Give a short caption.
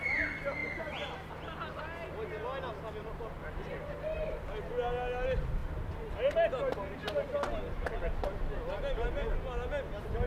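Players' voices calling across a rugby pitch, heard at field level.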